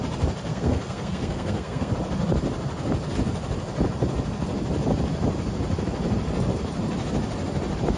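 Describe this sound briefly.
Narrow-gauge steam train running at speed, heard from an open car behind a Saxon VII K steam locomotive: a steady low rumble of wheels on the rails and the working locomotive.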